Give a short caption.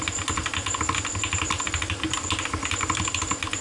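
Bauer 2 custom mechanical keyboard, with tuned Turquoise Tealios linear switches on an aluminum plate, ePBT keycaps and no foam, typed on quickly and continuously. It is a dense run of key strokes with a deep sound profile.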